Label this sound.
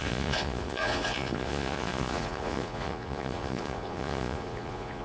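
steel bowl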